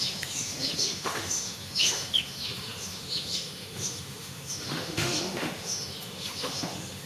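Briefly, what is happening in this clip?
Small birds chirping on and off, many short high calls, with scattered short clicks and taps among them.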